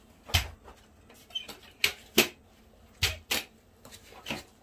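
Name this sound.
folding chair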